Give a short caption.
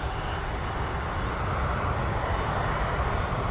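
Airbus A330-300's Rolls-Royce Trent 700 turbofan engines at take-off thrust as the airliner rolls past down the runway.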